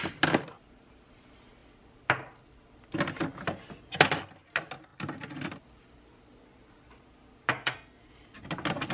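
Wooden kitchen cabinet and the glass jars and mugs on its shelves being handled: scattered sharp knocks, clicks and clinks in short clusters with pauses between.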